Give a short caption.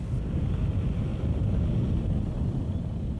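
Outdoor ambience outside a building entrance.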